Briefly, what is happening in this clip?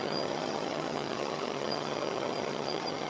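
Steady hall noise with a thin, high whine that wavers slightly in pitch, from radio-controlled scale trucks crawling slowly along a model track.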